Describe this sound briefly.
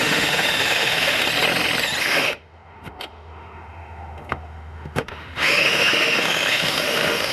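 Cordless drill driving a titanium-coated HSS step drill bit through thin painted sheet metal, enlarging a hole.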